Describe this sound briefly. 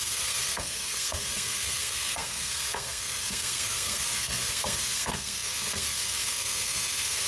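Ground beef sizzling in a hot frying pan while a wooden spoon chops and stirs it.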